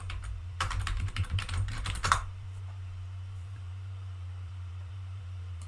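Typing on a computer keyboard: a quick run of key clicks lasting about a second and a half, then stopping, with one more faint click near the end. A steady low hum runs underneath.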